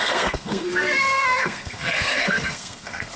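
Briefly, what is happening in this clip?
Young Lipizzaner stallions squealing as they scuffle in the herd.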